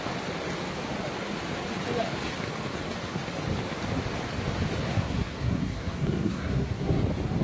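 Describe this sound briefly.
Heavy rain pouring down and floodwater rushing along a street, a steady wash of noise.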